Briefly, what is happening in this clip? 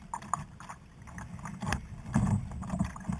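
Irregular knocks and bumps on a sit-on-top kayak as a caught fish is handled on board, over a low muffled rumble of water and wind against the hull.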